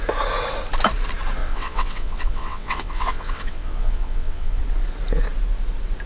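Scattered light clicks and knocks of fishing tackle and pliers being handled in a boat while a caught fish is unhooked, over a steady low hum.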